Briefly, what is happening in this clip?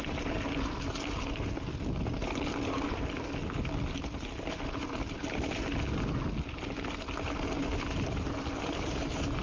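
Mountain bike riding a dirt trail: wind buffeting the microphone, tyre noise and the bike rattling over bumps, with a steady low hum throughout.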